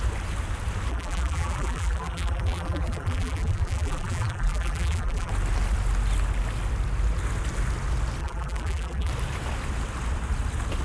Athen, Palaio Faliro, Leof. Posidonos - beach, waves
waves lapping at the beach
(Sony PCM D50, DPA4060)
Paleo Faliro, Greece, 6 April 2016